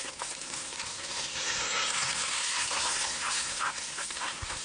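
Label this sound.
dog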